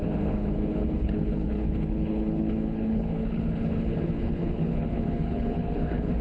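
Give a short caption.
Car engine heard from inside the cabin while lapping a race track, its revs climbing under acceleration.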